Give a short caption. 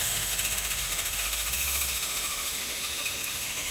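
Electric motors and geared drivetrains of radio-controlled scale crawler trucks whining as they climb a dirt trail.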